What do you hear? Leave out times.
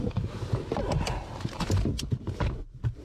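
Irregular clicks, knocks and rubbing from hands-on handling in the cramped space under the dash, as the camera is moved around against the plastic trim.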